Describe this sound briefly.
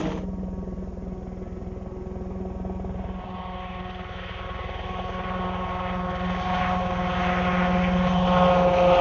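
Piasecki X-49A compound helicopter in flight: a steady drone of rotor, turbines and ducted pusher propeller.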